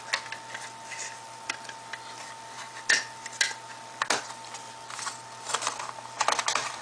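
Handling clicks and knocks of a cased iPhone being fitted into a belt-clip holster: scattered sharp clicks, with a quick cluster of them near the end.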